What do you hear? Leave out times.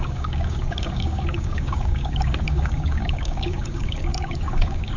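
Water pouring steadily from a cut bamboo spout and splashing into a shallow pool: a continuous trickling pour peppered with small splashes.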